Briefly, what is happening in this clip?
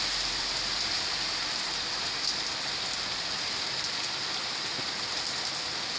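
Heavy rain falling steadily on roofs and a wooden balcony, a dense hiss with scattered ticks of single drops.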